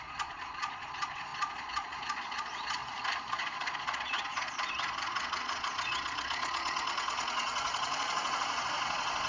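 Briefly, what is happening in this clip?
Miniature model engine starting up and driving a belt-driven toy water pump.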